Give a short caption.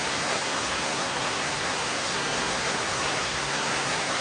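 Heavy rain pouring steadily, a dense even hiss.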